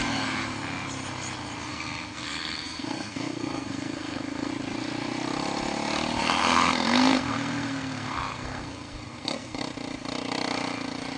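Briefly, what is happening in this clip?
Yamaha YZ450F's single-cylinder four-stroke engine revving up and down again and again as the bike is ridden hard round a dirt motocross track, with wind noise and knocks from the rough ground.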